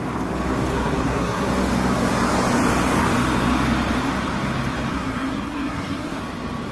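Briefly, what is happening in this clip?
City street traffic.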